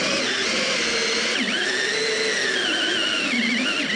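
Cordless drill driving a hole saw through the roughly 6 mm plastic wall of a tank. It runs steadily under load with a wavering whine from the saw cutting the plastic, then stops near the end once the hole is cut.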